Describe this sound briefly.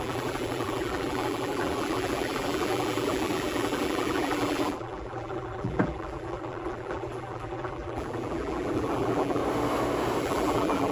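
Double-ended buffing machine, taken to be a StewMac setup, running with its cloth buffing wheels spinning: a steady motor hum and whir.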